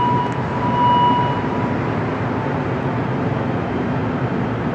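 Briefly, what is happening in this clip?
Rubber-tyred Montreal Metro train pulling out of a station.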